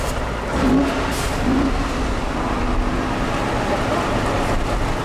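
Tatra 813 8x8 truck's diesel engine pulling hard under throttle through deep mud, a steady heavy engine note.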